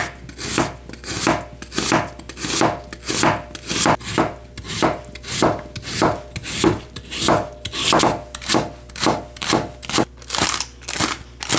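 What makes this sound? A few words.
knife chopping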